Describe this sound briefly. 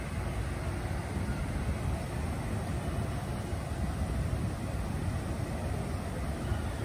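A steady, even rushing noise with no distinct events, holding the same level throughout.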